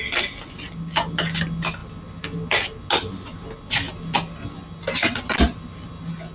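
Tarot cards being handled and shuffled: a string of irregular, sharp clicks and taps, the loudest near the end.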